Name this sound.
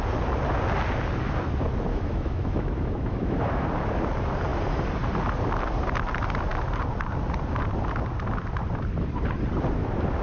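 wind noise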